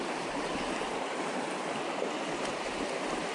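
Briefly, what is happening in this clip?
Shallow mountain trout stream rushing steadily over rocks in riffles.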